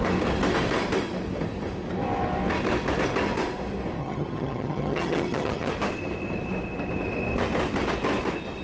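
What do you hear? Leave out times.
Freight train of tank cars rolling past.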